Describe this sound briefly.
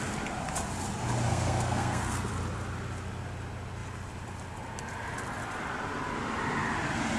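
Road traffic: cars passing.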